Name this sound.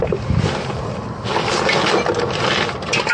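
hand tools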